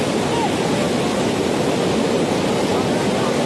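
Muddy flash-flood torrent rushing through a rocky channel: a loud, steady roar of water with no breaks.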